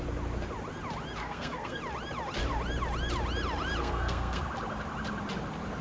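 Emergency vehicle siren in a fast yelp, its pitch swinging up and down about three times a second, switching a little past three and a half seconds in to a quicker warble before it stops. Underneath it runs a low rumble with a few sharp clatters.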